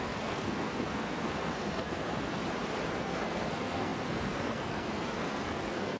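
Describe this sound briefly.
Small waterfall pouring through a rocky gorge into a pool.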